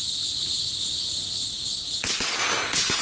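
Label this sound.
rifle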